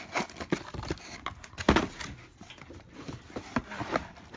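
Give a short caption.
Cardboard box and packaging being handled: irregular knocks, scrapes and rustles as the flaps are opened and the contents are pulled out.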